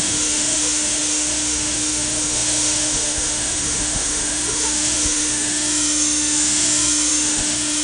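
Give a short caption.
A semi-automated roof-cleaning machine's pressurized water jet hissing onto a corrugated roof, over a steady hum from the pumping machinery. A couple of low knocks sound.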